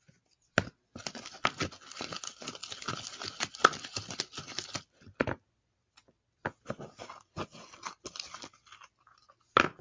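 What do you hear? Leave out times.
Sticky glue slime setting with borax activator, crackling and popping as it is squished and worked.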